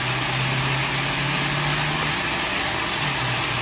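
Pork ribs sizzling as they sear in a nonstick frying pan, an even steady hiss. A low hum runs under it for the first two seconds or so.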